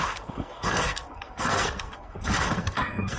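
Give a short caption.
A rake scraping through old straw and pine-shavings deep-litter bedding on a chicken coop floor: a few faint clicks.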